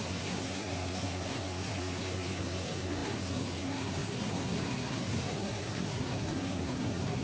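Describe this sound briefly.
Peanut oil press and roasting machinery running steadily: a loud, even mechanical din with a low hum.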